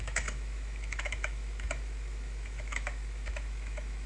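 Typing on a computer keyboard: keystrokes in short, irregular runs, over a steady low hum.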